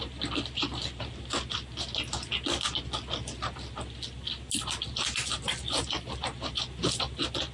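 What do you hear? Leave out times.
Close-miked eating: a person chewing a mouthful of spicy mustard greens, rice and fried fish, with many quick wet clicks and crunches.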